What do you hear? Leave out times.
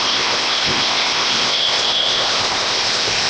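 Heavy rain pouring onto a road, a steady loud hiss.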